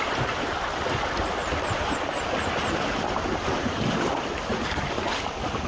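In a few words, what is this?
river water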